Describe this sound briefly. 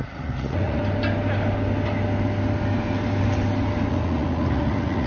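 Machinery of a launch-pad transporter-erector raising a Soyuz-2.1v rocket to vertical.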